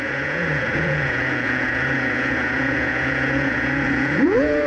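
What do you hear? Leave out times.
Formula 1 car's engine heard from a camera on its bodywork, running at low revs as the car crawls along.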